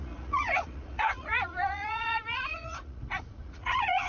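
Siberian Husky puppy vocalizing in a string of short yips and whiny yowls, with one drawn-out call of about a second near the middle that rises and then holds steady.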